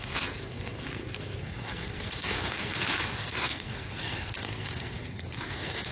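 Leafy coffee-bush branches rustling and crackling as they are pruned, with irregular sharp snaps of twigs.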